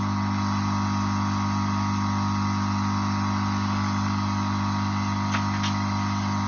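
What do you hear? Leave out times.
Steady electrical mains hum with a constant hiss and a higher steady whine, from mains-powered bench equipment.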